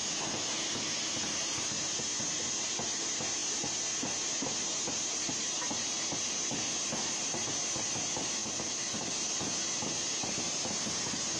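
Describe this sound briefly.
Pneumatic forging power hammer striking red-hot steel bar stock in fast repeated blows to forge steel balls. A steady high hiss and a low hum run under the blows.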